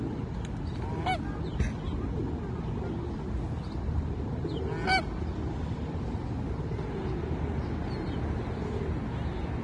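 Canada geese honking: a couple of short honks about a second in and again about five seconds in, over a steady low background rumble.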